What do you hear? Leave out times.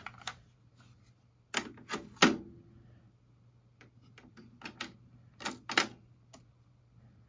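Irregular plastic clicks and knocks of a cassette being loaded into an Aiwa AD-3150 cassette deck by hand: the cassette door and mechanism being worked.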